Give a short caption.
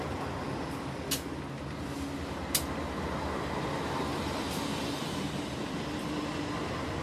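GE Dash 9-44CW diesel-electric locomotives passing close by, their diesel engines running steadily over the rumble of wheels on the rail.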